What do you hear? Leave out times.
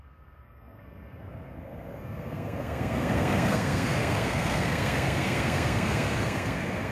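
A 700 series Shinkansen passing through the station at high speed without stopping.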